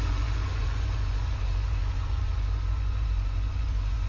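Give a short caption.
Chevrolet Corvette C6's 6.2-litre LS3 V8 idling steadily, heard close up over the open engine bay.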